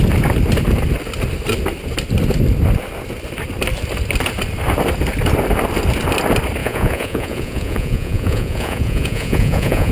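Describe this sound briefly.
Wind rushing over a helmet-mounted camera as a downhill mountain bike rolls fast over rough dirt trail, with frequent rattles and knocks from the bike over roots and rocks.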